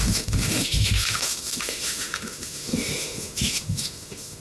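Gold foil origami paper crinkling and rustling faintly as it is folded and handled, in a cluster of crackles over the first second or so, then only a few scattered crinkles.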